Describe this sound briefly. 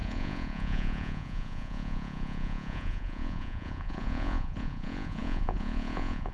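Honda CRF250X dirt bike's single-cylinder four-stroke engine running under way, its pitch rising several times as the throttle is opened, with a steady low wind rumble on the microphone.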